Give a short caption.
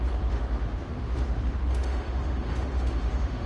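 Steady low engine drone of a cargo ship under way, heard on the open deck, with a few faint brief knocks.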